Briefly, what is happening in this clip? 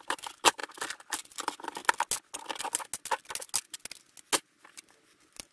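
Small metal parts of a VHS player's tape-deck mechanism clinking and clattering as it is taken apart by hand with a screwdriver.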